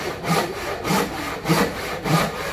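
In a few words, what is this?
hand saw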